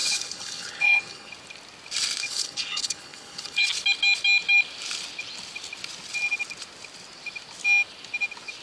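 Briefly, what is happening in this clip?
Metal detector giving short repeated beeps in clusters as the coil is swept over a freshly dug hole, with scraping and rustling of spade digging in leaf litter and soil between. The irregular chirping is, in the other searcher's guess, interference between two detectors tuned to nearby frequencies.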